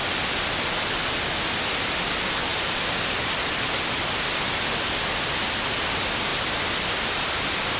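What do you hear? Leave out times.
Loud, steady television static hiss, strongest in the high end.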